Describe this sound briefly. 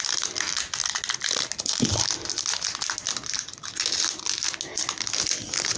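Foil wrapper of a Yu-Gi-Oh! booster pack crinkling and tearing as it is opened by hand.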